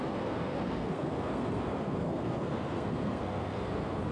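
Fire from a ruptured 15-inch high-pressure gas feeder line, the escaping gas and flames burning with a steady rushing noise.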